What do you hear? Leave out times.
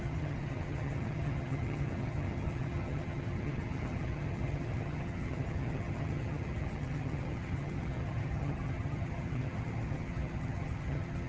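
Steady low drone of a container ship's engine-room machinery, with a faint high steady tone running above it.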